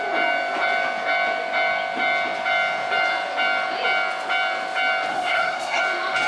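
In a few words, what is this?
crossing bell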